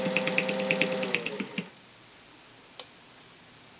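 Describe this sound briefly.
Singer 201 sewing machine running at a steady speed, stitching through a folded terry towel.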